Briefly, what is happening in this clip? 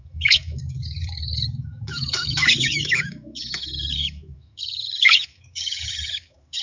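Young budgerigar chicks giving raspy begging calls in short repeated bursts.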